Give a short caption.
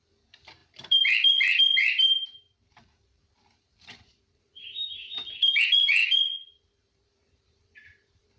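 Caged sooty-headed bulbul (kutilang) singing.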